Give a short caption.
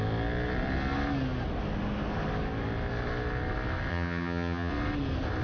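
Yamaha sport motorcycle with an aftermarket exhaust accelerating through the gears.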